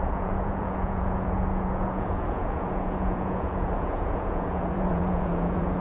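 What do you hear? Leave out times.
Steady outdoor background rumble with a low droning hum, like distant motor traffic.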